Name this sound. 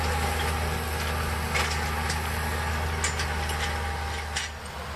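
tractor engine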